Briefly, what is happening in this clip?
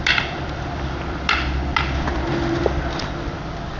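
Rattan arnis sticks clacking against each other in a Balintawak partner drill, strikes met by stick blocks.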